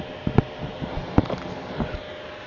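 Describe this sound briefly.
Vacuum cleaner running with a crevice tool on a shag rug, with irregular sharp crackles and clicks as crunchy debris is sucked up through the tool.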